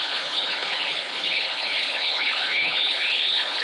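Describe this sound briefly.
Small birds chirping and twittering, many short rapid calls coming and going, over a steady outdoor background hum.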